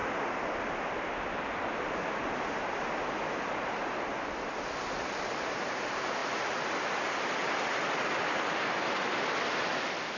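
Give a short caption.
North Sea surf breaking and washing onto a sandy beach in a steady rush.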